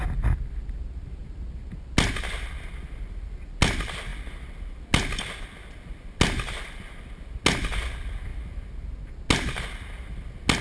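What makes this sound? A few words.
rifle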